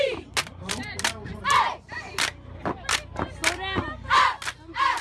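Cheerleading squad shouting a chant together, the shouted phrases broken up by many sharp percussive hits.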